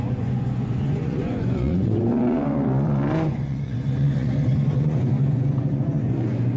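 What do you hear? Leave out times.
Several car engines revving and accelerating away one after another, each a rising run of engine pitch.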